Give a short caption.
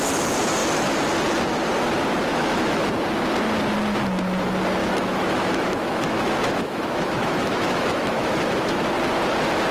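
Wind buffeting the microphone, mixed with engine and tyre noise, while riding in an open-top car at speed on a paved road.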